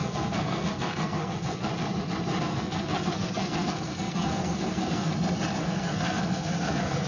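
Steam locomotive working hard at the head of a freight train, its exhaust beating in a fast, steady rhythm as it draws close and passes.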